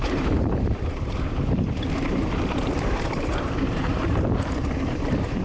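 Wind rushing over a GoPro's microphone during a fast mountain-bike descent, with the tyres and bike rumbling and clattering over rough trail in frequent small knocks.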